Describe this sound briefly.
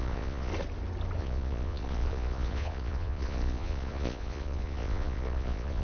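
Steady wind buffeting the microphone with a low rumble, over a continuous wash of waves at the shore.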